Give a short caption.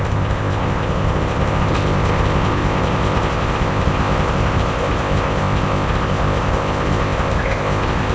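Diesel locomotive engine running steadily.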